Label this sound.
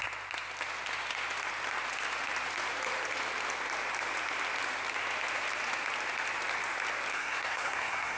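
applause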